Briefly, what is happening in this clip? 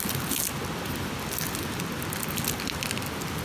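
Charred, crisp outer layers being peeled by hand off food roasted in a campfire: a scatter of short crackles and tearing clicks.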